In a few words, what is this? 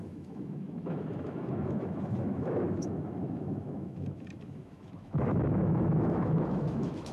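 rumble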